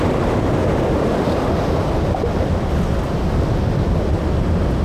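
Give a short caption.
Rough surf breaking and rushing in an inlet, with wind buffeting the microphone.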